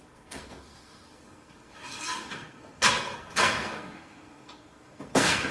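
Oven door being opened and the hot baking stone pulled off the oven rack: a swell of scraping noise, then sharp clatters about three seconds in, with the loudest clatter near the end.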